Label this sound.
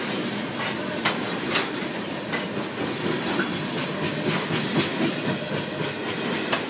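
freight train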